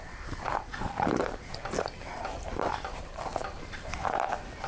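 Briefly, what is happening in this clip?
Fired clay pot pieces being bitten and chewed.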